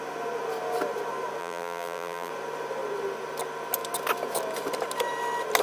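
Motor of a line-spooling machine whining steadily while winding braided fishing line onto a reel, with small gliding changes in pitch and scattered clicks and taps of the line and reel being handled.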